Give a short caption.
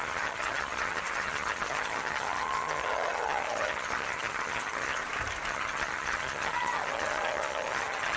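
Theatre audience applauding steadily through the curtain call, a dense, loud clapping, with a few voices whooping and calling out above it now and then.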